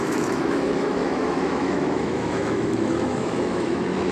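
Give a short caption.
A pack of limited late model stock cars circling a short oval track, their engines making a loud, continuous drone whose pitch rises and falls slowly as the cars go round.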